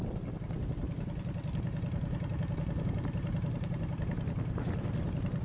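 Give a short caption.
Motorcycle engine running steadily while riding at low speed, with wind noise on the microphone.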